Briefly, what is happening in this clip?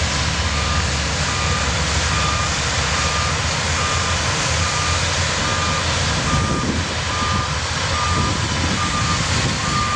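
Shantui DH17C2 crawler bulldozers' diesel engines running steadily as they push earth.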